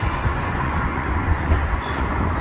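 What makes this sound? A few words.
wind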